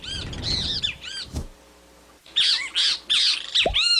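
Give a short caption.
Great kiskadee (bem-te-vi) calling in rapid runs of quick, arched, squawking notes.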